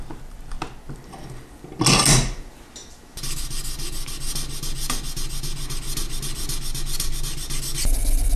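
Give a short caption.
Light knocks and clicks of a metal watch case being pressed onto a holder in a vise.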